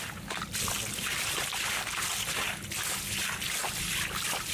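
Irregular splashing and sloshing in shallow muddy water, a few splashes a second, as bare feet wade through it.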